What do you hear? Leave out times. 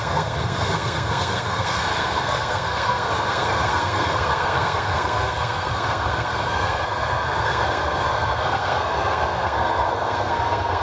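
Boeing 737 MAX 8 airliner's CFM LEAP-1B jet engines running loud and steady with a deep rumble as it rolls along the runway past the listener.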